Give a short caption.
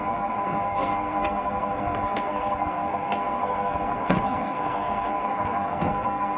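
Light, irregular clicks and scrapes of a kitchen knife cutting the skin off a ripe mango, over a steady hum.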